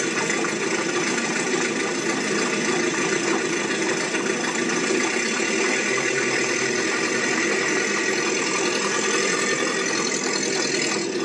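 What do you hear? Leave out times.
Steady mechanical engine-like drone running at an even level.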